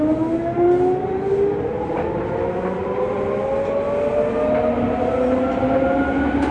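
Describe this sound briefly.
Seibu 2000 series electric train's traction motors whining from inside the carriage as it accelerates away from a station.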